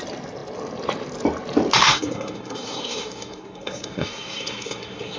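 Ladle stirring a pot of mutton and spinach curry with water just added, the liquid sizzling and bubbling. The ladle knocks against the pot a few times, with one loud clatter about one and a half seconds in.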